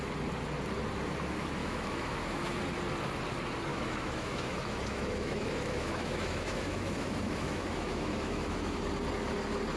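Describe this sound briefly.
Large bus engines running as buses drive slowly through the bus terminal.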